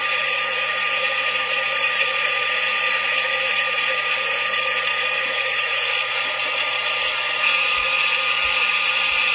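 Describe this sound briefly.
Magic Bullet Single Shot+ blender running steadily with a high motor whine, blending soaked almonds and water into almond milk.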